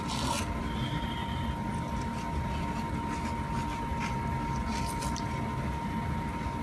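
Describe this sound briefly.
Kitchen knife cutting and scraping along the backbone of a pike conger on a wooden cutting board, in a few brief scrapes.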